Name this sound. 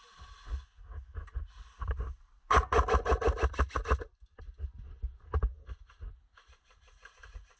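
airsoft rifle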